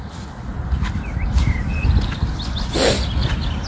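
Outdoor sound on a handheld phone: a low wind rumble on the microphone with footsteps, a few faint short high chirps near the middle, and a brief rush of noise about three seconds in.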